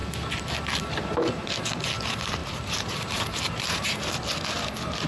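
A fillet knife slicing along a red snapper's flank, crackling and scraping through the large scales and skin in quick, irregular clicks, with one louder short sound about a second in.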